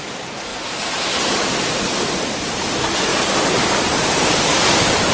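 Steady rush of ocean surf, slowly growing louder.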